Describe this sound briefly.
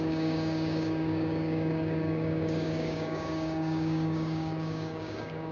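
Gravity-feed spray gun spraying stain, its air hiss coming and going.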